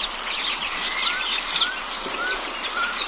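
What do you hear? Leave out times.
Bushveld ambience.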